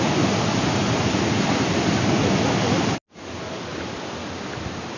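Steady rush of a waterfall, cut off abruptly a little over three seconds in. After a moment's silence, a fainter outdoor background hiss follows.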